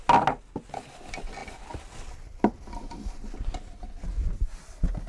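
Packaging rustling and crinkling as items are handled and pulled from a box, with scattered light clicks and a few dull knocks.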